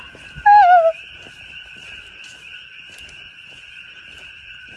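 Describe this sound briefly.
Peacock calling.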